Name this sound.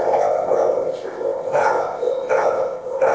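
dog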